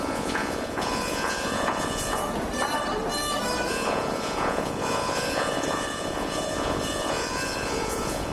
Levent metro station, a week of transit, monday morning
What makes the city the city?
Diversity, yes, but as well, repetition. The same ways everyday, the same metro station, every day, once in the mornings, once in the afternoon. Transit through other peoples lives, a brief piercing through the diversity of faces, forms and sounds, bundled in the very same place. In the end, repetition weighs more than diversity.
Büyükdere Cd, Istanbul Province/Istanbul, Turkey, 27 September 2010, ~10:00